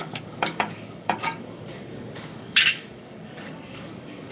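Metal clinking and knocking as steel pieces and a welding clamp are handled, a quick run of sharp clinks in the first second and a half. A single louder, harsh rasp of about a third of a second follows just under three seconds in.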